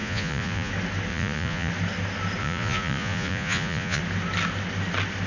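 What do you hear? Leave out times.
Close-miked eating sounds: a woman chewing food and biting into a cucumber slice.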